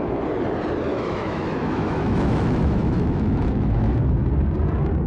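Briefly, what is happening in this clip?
Boeing T-7A Red Hawk's single GE F404 turbofan jet engine running as the trainer rolls down the runway nose-high after touchdown.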